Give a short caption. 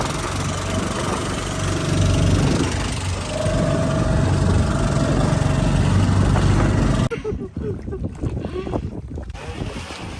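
Outrigger boat's engine running under way, mixed with heavy wind on the microphone and rushing water, a steady low rumble.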